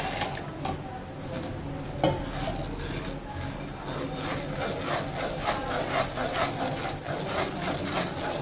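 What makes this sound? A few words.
strainer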